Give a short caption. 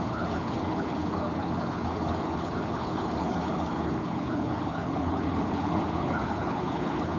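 Inboard engines of wooden outrigger-style fishing boats running steadily as the boats motor in, over a steady hiss of water and wind.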